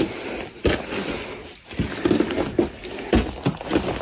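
Footsteps climbing wooden stair treads: a few scattered knocks about a second apart.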